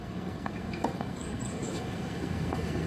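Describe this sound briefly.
Tennis ball struck back and forth with rackets in a singles rally: a few sharp pops.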